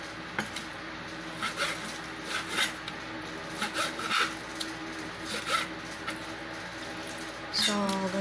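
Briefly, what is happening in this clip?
Kitchen knife cutting raw chicken thigh on a plastic cutting board.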